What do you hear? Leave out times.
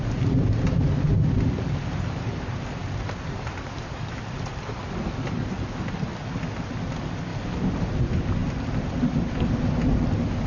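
Steady tropical rain falling on palm fronds and broad leaves.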